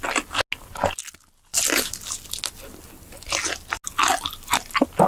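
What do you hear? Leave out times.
A person biting into and chewing crunchy fried food close to the microphone, with irregular crisp crunches.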